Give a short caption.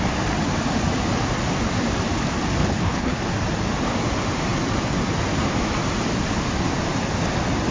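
Steady rushing of a brook's water tumbling over rocks: an even, unbroken hiss.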